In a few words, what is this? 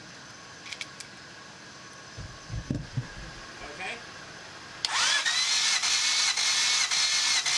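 engine cranking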